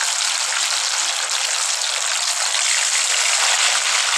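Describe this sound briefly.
Masala-coated fish pieces deep-frying in hot ghee in a pan.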